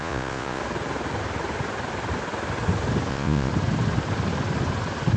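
1998 Solaster Inove ceiling fan running, its draft buffeting the microphone with a gusty low rumble over a steady airy hiss, the buffeting growing stronger in the last second or so.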